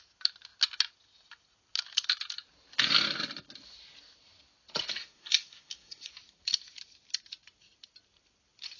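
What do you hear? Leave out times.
Plastic toy vehicles being handled: clicking and rattling plastic as they are turned in the hands and set down on a wooden floor. The sound comes in several short bursts with quiet gaps between them.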